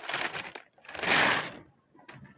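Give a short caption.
Plastic bag crinkling and rustling in two bursts.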